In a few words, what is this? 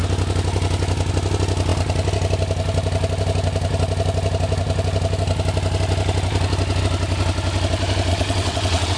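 motorcycle engine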